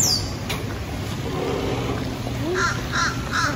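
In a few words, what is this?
crow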